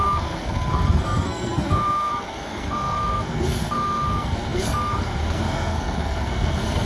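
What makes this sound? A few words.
backup alarm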